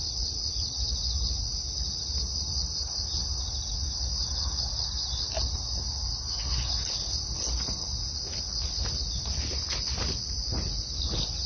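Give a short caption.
Steady high trilling of an insect chorus in summer grassland.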